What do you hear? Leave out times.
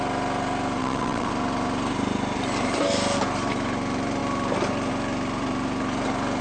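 Small gas engine of a Red Rock mini towable backhoe running steadily under load, driving the hydraulics as the boom and bucket dig. A few brief scrapes and knocks come from the bucket working mud and rock.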